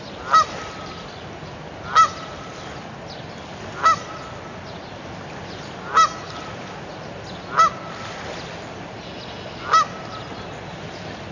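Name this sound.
goose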